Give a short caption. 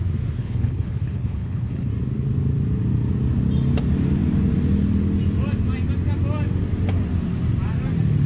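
Motor vehicle engines running nearby, swelling louder several times as vehicles pass.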